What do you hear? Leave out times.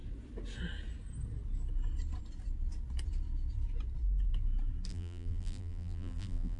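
Scattered light clicks and taps of a laptop's thin Wi-Fi antenna cable being pressed and tucked into its plastic routing channel.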